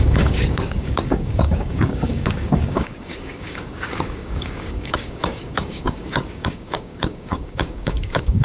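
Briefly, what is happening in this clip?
Back of a hatchet knocking on top of a wooden stake, driving it into the ground.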